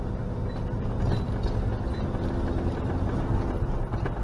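A motorhome's engine and road noise heard from inside its cab while driving at steady speed: a low, even drone.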